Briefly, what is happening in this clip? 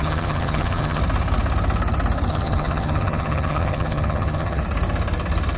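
TAFE 1038 DI tractor's direct-injection diesel engine running steadily.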